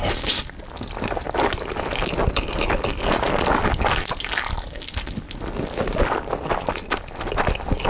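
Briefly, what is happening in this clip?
Close-miked slurping and chewing of saucy Samyang Nuclear Buldak stir-fried noodles: wet slurps and smacks with many small clicks, in a steady stream.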